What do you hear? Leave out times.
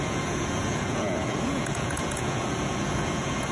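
Steady machinery hum from a CNC boring mill under power, with a few light clicks as keys are pressed on its FANUC Series 18-T control panel.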